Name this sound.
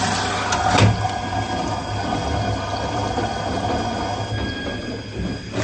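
washing machine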